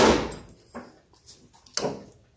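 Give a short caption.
Screwdriver prying a small steel retaining clip off the chute's hinge pin on a riding-mower deck.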